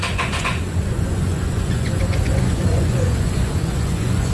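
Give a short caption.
Steady low mechanical drone, like an engine running.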